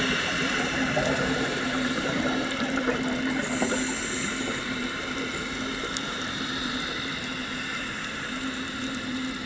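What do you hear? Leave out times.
Underwater sound picked up by a dive camera.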